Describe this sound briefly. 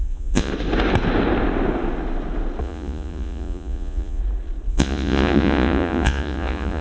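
Argento Saphir category F2 fireworks battery firing.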